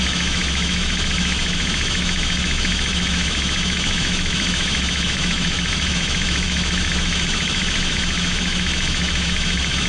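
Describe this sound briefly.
Steady, loud drone of an aircraft's engines heard from inside the cockpit in flight, a constant mix of engine tones and rushing noise with no change in pitch.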